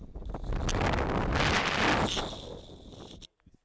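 Wind rushing over an action camera's microphone as a rope jumper swings at speed on the rope; it swells about half a second in, is loudest for a couple of seconds, then dies away near the end as the swing slows.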